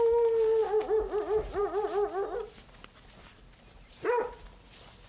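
A dog howling: one long held note that breaks into a quick, regular wavering for about two seconds more. About four seconds in, it gives a single short yelp.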